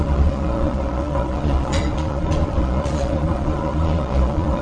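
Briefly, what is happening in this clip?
Diesel railcar running steadily, heard from inside the cabin: a steady engine drone over the low rumble of the wheels on the rails.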